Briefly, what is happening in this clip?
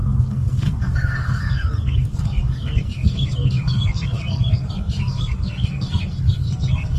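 Open-air field ambience: wind rumbling on the microphone, with small birds chirping.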